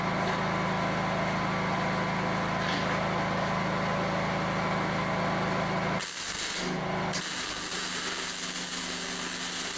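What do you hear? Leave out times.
A steady machine hum with a few light clanks.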